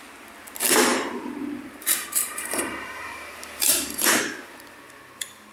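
Box cutter cutting through packing tape on a cardboard box, in a few short strokes, the loudest about half a second in.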